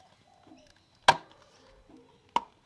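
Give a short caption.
Irregular clicks and knocks of motorcycle body panels and their fasteners being refitted by hand.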